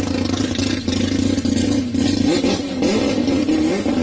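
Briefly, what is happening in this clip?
Mazda rotary engine revving through its exhaust in short wavering blips.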